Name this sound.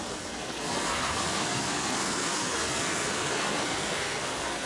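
ocean waves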